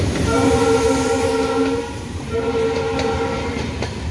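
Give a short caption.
WDM3A ALCO diesel locomotive passing at speed, sounding its horn.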